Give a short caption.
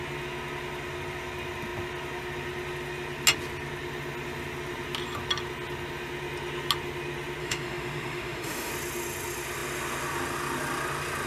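Wood lathe running with a steady hum while a turning tool cuts and scrapes the spinning willow vase.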